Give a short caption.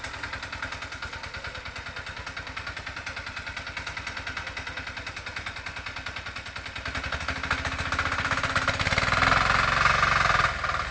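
Homemade tractor's small diesel engine running with a rapid, even knock.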